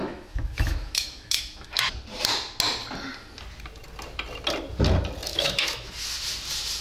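Light handling noises: scattered clicks, scrapes and rubbing as a head gasket is offered up to a John Deere B's cylinder block and slid over the head studs, fading to a faint hiss near the end.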